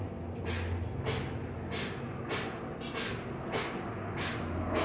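Air-operated shop oil pump stroking steadily as gear oil flows through a metered dispensing gun into a truck differential: a short hiss of exhausting air about every 0.6 s over a low rumble.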